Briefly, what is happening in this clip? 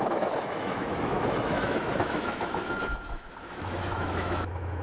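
Trinity Railway Express commuter train passing close by, its bi-level coaches making a steady rolling rail noise.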